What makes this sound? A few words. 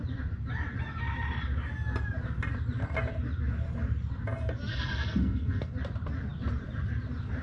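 rooster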